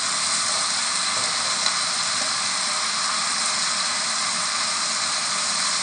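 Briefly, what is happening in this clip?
Onion flower stalks, potato and prawns frying in a wok with a steady sizzling hiss, with a few light knocks of a wooden spatula.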